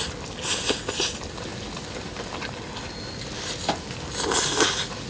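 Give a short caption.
A person eating cup ramen noodles.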